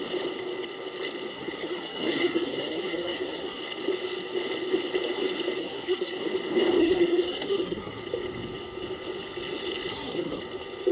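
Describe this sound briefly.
Water sloshing and splashing as African elephants wallow and roll in a waterhole, over a steady background hum.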